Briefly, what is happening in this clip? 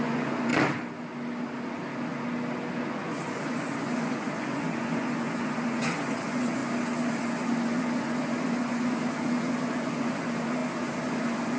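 Spray booth extraction fan running steadily with a constant hum.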